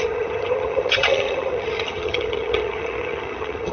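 A steady, slightly wavering siren-like drone, with sharp clicks about a second in and again near the end.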